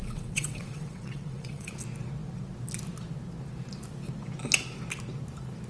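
A person chewing rotisserie chicken with the mouth close to the microphone, with scattered short wet clicks; the sharpest click comes about three-quarters of the way through. A steady low hum runs underneath.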